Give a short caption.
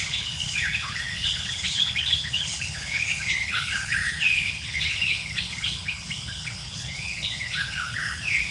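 Birds chirping: many short overlapping calls over a steady low rumble.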